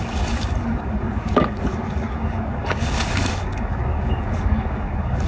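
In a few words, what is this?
splitting maul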